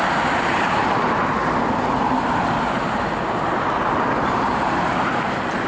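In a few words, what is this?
road traffic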